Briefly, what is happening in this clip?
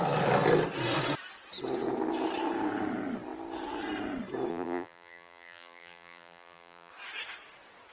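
A run of different animal calls, loud stretches of calling separated by quieter gaps.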